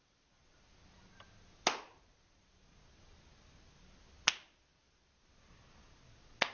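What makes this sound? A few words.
finger snap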